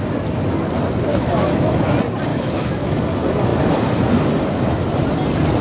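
Fast-flowing, churning river water rushing and splashing against the stone steps, a steady loud noise, with wind buffeting the microphone.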